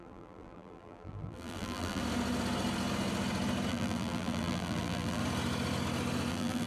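Portable band sawmill running: a low engine hum that about a second in jumps suddenly to a loud, steady engine drone with a hiss over it.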